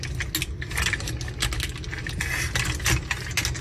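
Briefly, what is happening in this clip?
Plastic parts of a Magic Square MS-02 Light of Peace transforming robot figure clicking and rattling in the hands as its joints and panels are folded.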